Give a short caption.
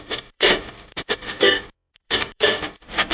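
Kitchen knife chopping a bunch of fresh parsley on a plastic cutting board.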